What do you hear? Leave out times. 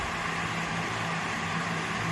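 A steady, unchanging hum with a constant hiss over it, with no distinct events.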